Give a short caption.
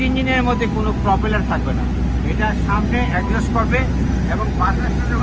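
A man talking throughout, over a steady low hum.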